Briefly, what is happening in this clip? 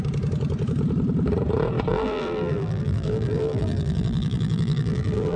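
Motorcycle engines running at road speed, their pitch rising and falling as the throttle is worked and gears change.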